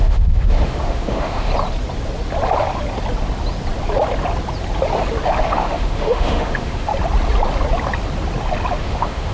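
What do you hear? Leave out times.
Small lake waves lapping and sloshing over a pebbly shore in an irregular run of soft splashes.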